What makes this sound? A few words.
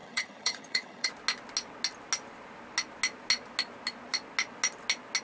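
flintknapping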